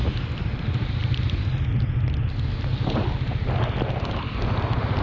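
Wind buffeting the microphone of a camera on a moving motorcycle as a steady, fluttering rumble, with the motorcycle's engine running underneath and the hiss of tyres and spray on a rain-soaked road.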